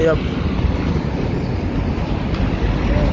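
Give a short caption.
Road traffic on a paved main road: a steady low rumble of passing vehicles.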